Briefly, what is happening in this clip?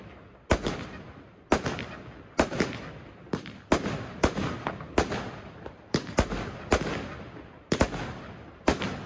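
Consumer firework batteries firing.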